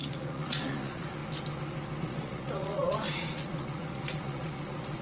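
Jumper cable clamps clicking and knocking as they are handled and clamped on in a car's engine bay, over a steady low hum. A brief wavering vocal sound comes about two and a half seconds in.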